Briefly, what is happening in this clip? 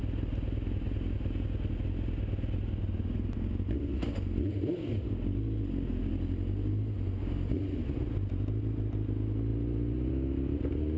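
Suzuki GSX-R750's inline-four engine, heard from the rider's helmet.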